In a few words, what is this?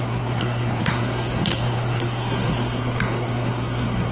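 knob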